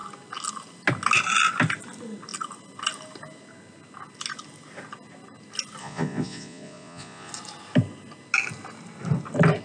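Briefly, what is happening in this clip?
Close-up chewing and mouth sounds of a person eating chicken curry and rice.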